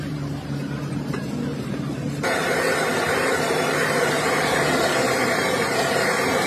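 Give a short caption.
Motor vehicle engines running close by, their pitch and loudness changing abruptly several times.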